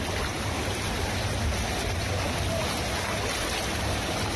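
Steady rush of river rapids washing around an inflatable raft, with a continuous low rumble underneath.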